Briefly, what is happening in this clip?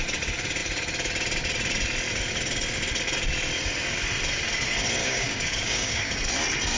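Off-road motorbike engine running as it rides a bumpy dirt track, with wind rushing over the handlebar-mounted microphone.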